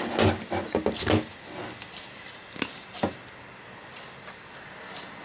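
Light knocks and clicks of things being handled and set down on a kitchen worktop: several in the first second and a half, two more about three seconds in, then quiet.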